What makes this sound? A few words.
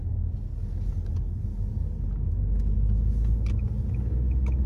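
car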